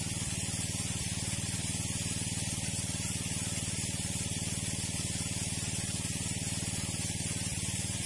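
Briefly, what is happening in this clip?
Water pump engine running steadily at constant speed: an unchanging low drone with a hiss over it.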